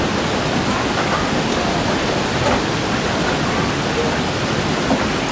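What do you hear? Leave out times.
Steady rain falling on lawn and pavement, an even hiss.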